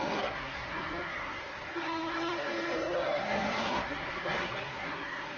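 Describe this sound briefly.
Ferrari 333SP's 4.0-litre naturally aspirated V12, heard onboard. Through a slow section the engine pitch sags and rises, with several sharp throttle blips.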